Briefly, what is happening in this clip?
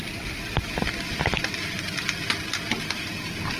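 Bacon strips sizzling and crackling in a frying pan.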